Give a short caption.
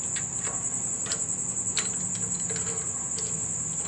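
Crickets trilling steadily at a high pitch, with scattered light metallic clicks of rocker arms, pushrods and fasteners being handled and fitted on a Ford 302 V8's cylinder head.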